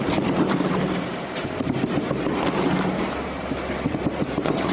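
Industrial grinder running loudly as an animal carcass is drawn into its cutters and ground up: dense mechanical rumble and clatter, with a low hum that swells and fades about every two seconds.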